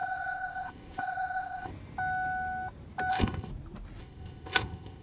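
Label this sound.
car chime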